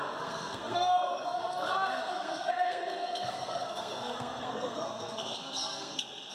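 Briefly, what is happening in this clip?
Futsal ball being kicked and bouncing on a hard indoor court, knocks echoing in a large gym hall, with players shouting and calling during play.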